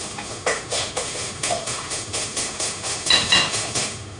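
Milk being poured from a saucepan into a mixing bowl, with repeated short clinks and scrapes of kitchenware against the pan and bowl. It goes quieter near the end.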